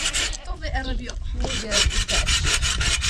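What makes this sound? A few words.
rasping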